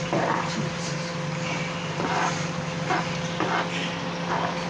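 Light clicks and scrapes of a utensil in a frying pan of cooking egg sauce, scattered about eight times, over a steady low hum.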